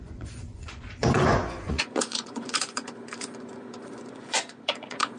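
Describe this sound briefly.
Scattered clicks, taps and knocks of wires and wire nuts being pushed into a garbage disposal's wiring compartment and the metal access cover being fitted over it.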